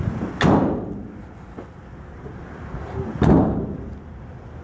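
Rear barn doors of a 2015 Ram ProMaster 2500 cargo van being slammed shut one after the other: two loud slams about three seconds apart, each followed by a brief ringing.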